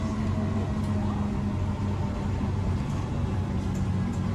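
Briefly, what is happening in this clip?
Passenger train running, heard from inside: a steady low rumble with a faint whine that drifts slightly in pitch.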